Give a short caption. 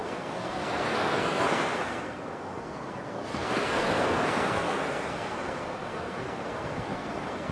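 Small ocean waves breaking and washing up a sandy beach at the water's edge, a steady rush that swells louder several times as sets come in.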